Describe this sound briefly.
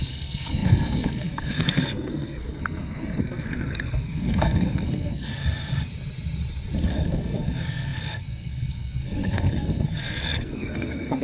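Scuba diver's breathing heard underwater through the camera housing.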